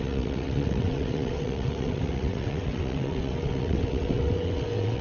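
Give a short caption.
Kubota tractor's diesel engine running steadily with a constant drone, heard from inside the cab while the tractor pulls a rotary rake.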